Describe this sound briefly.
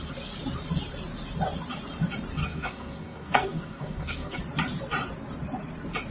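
Food sizzling in a wok during a stir-fry, with a steady hiss and a metal spatula clinking and scraping against the pan several times.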